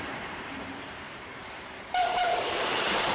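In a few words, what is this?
steam locomotive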